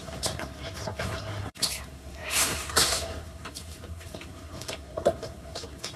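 Close-up chewing and biting into soft food, a veg burger and a pink-glazed doughnut, heard as a scatter of irregular short mouth clicks.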